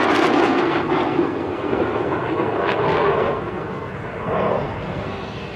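Jet noise from two Blue Angels F/A-18 Hornets, with their twin turbofan engines, flying past in close formation. It is loud for the first three seconds or so and then fades as they pull away.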